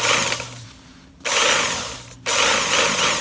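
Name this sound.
sewing machine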